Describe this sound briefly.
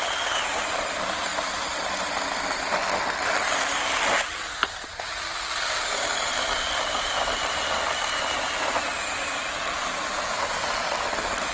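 BeiHong 6-inch 21-volt cordless mini chainsaw running under load, its chain cutting steadily through a log about 3 3/4 inches thick.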